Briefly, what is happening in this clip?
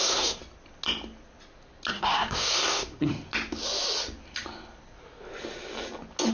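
Close-up mouth sounds of eating passion fruit.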